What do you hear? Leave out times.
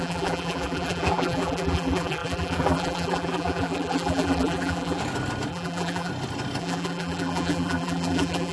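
1967 Pannonia P10's 250 cc single-cylinder two-stroke engine running under way.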